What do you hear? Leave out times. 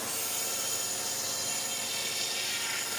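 CNC router's Hiteco electro-spindle running steadily while its bit cuts grooves into a wooden door panel: a steady whine with several pitches over cutting hiss.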